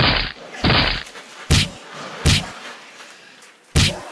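Scuffling and sharp thuds of a staged fist fight between two men: two short rough bursts of struggle, then three separate sharp hits spread over the next few seconds.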